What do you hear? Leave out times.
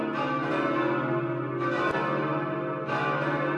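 Several church bells ringing together in a steady peal, strokes overlapping continuously.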